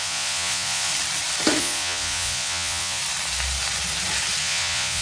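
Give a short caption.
Onions, peas and potato pieces sizzling in oil in a nonstick frying pan while being stirred with a spatula. A steady frying hiss runs throughout, with occasional knocks and scrapes of the spatula against the pan.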